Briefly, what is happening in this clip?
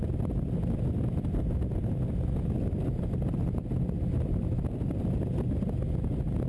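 Indian V-twin motorcycle cruising at steady highway speed: a steady engine drone mixed with road noise and low wind rumble on the microphone.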